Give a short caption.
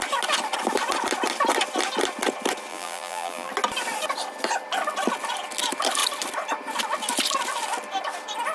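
Chef's knife chopping cabbage on a cutting board.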